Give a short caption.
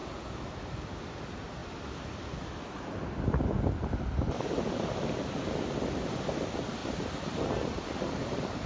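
Wind buffeting the microphone over the steady rush of ocean surf breaking on a flat beach.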